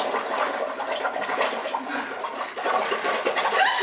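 Several people blowing through straws into a large fishbowl of tomato-juice michelada, the drink bubbling and churning like jacuzzi jets. Laughter breaks in near the end.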